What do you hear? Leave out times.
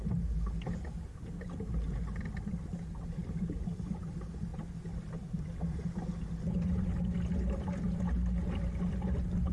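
Water rushing and slapping against the hull of a small wooden sailing dinghy underway, with wind buffeting the microphone.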